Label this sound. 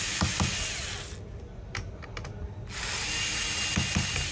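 electric screwdriver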